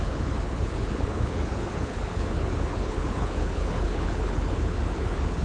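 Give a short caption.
Steady rushing noise of wind and sea on a moving ferry's deck, the wind buffeting the microphone.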